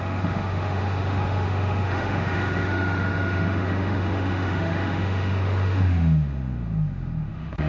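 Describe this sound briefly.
Kubota DC-70 Plus combine harvester running steadily while harvesting rice: the drone of its diesel engine with the threshing machinery.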